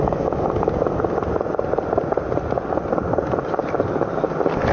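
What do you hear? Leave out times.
Skateboard wheels rolling steadily over a smooth, polished stone-tiled floor.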